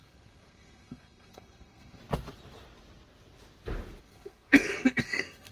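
A person coughing in two short bouts, about four and a half seconds in and again about a second and a half later, after a couple of faint knocks.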